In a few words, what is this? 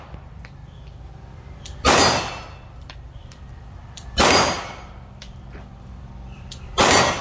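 pistol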